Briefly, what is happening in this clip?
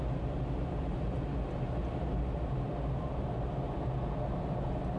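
Drying blowers of a PDQ Laserwash 4000 touchless car wash running steadily, a constant low rush of air heard from inside the car's cabin.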